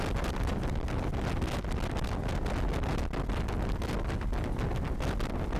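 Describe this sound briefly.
Loud, steady wind buffeting on the microphone of a phone filming from a vehicle travelling at speed, over a low road rumble.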